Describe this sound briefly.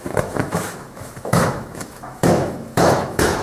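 A string of irregular sharp knocks and clatters.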